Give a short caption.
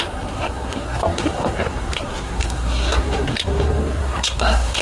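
Close-miked eating sounds: mouth clicks and chewing.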